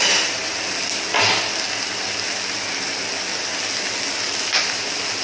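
Toasted pav buns being picked up out of a nonstick frying pan of garlic butter: two short knocks in the first second and a half and a light click near the end, over a faint steady hiss of the butter sizzling.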